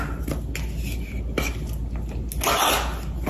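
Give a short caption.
Kitchen utensil clatter: a metal spoon clinking against a glass mixing bowl and small items being set down.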